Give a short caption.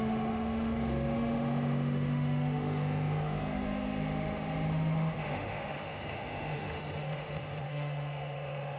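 Car engine running on a chassis dyno, held at fairly steady revs with small rises and falls.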